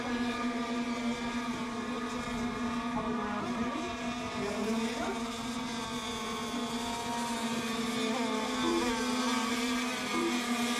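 Several radio-controlled racing boats running at full speed, their engines giving a steady, high-pitched drone made of several overlapping tones that shift slightly in pitch as the boats pass.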